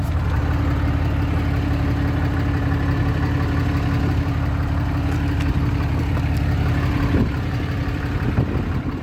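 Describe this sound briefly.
Dodge 5500 service truck's engine idling steadily.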